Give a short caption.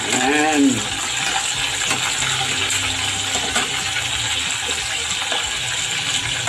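Chicken wings deep-frying in a small pot of hot oil, a steady sizzle and bubble, with a few sharp clicks of metal tongs against the pot as the wings are turned.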